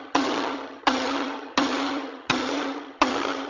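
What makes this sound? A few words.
hammer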